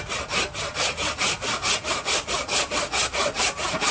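Hand saw with a yellow handle cutting through a log, in quick, even back-and-forth rasping strokes, about four to five a second.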